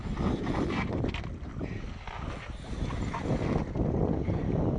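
Wind gusting across the microphone, a loud rumbling rush that swells and fades.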